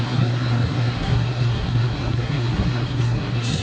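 Traction elevator car travelling between floors, heard from inside the car as a steady low hum.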